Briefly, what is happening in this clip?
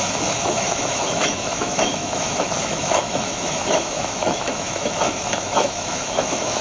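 Sound decoder of a model Union Pacific 838 steam locomotive chuffing over a steady steam hiss, with sharp clicks from the model cars rolling over the track. The chuffing is an unexpected wheel-slip sound.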